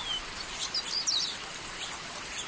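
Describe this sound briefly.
Steady rush of river water flowing over rocks.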